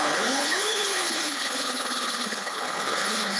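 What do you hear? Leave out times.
Team Associated AE Pro .28 nitro engine running on the bench with its pitch wandering up and down, not settling into a steady idle while its carburetor is still being tuned.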